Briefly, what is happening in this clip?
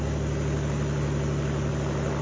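Helio H-295 Super Courier's geared Lycoming flat-six engine and propeller running at low taxi power. It is a steady, even drone with a slow pulsing beat in the first part and small shifts in pitch later on.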